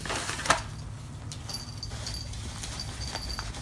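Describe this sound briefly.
A small dog's claws clicking on a hardwood floor and gift wrap rustling as it tugs a toy out of a wrapped present, with a few sharper knocks.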